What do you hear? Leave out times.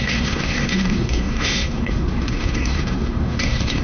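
Granulated sugar pouring onto cut strawberries in a bowl.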